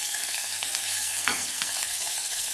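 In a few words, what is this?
frying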